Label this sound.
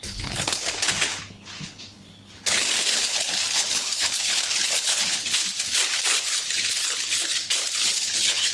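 paper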